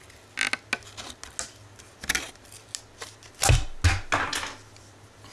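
Leatherman Raptor shears snipping through a thin plastic-and-silicone phone case: a few short, sharp cuts, a very easy cut. About three and a half seconds in come two loud knocks, half a second apart, followed by rustling as the pieces are handled.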